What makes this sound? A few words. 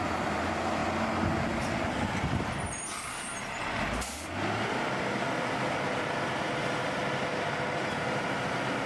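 garbage truck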